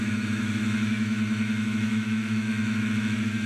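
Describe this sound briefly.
Quadcopter motors and propellers heard close up from on board: a loud, steady buzzing hum as the craft descends toward the ground.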